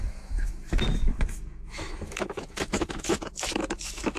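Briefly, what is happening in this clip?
Flat-headed screwdriver and fingers prying taped-on infrared sensor strips off the plastic housing of a Neakasa M1 smart litter box: irregular plastic clicks, knocks and scraping throughout.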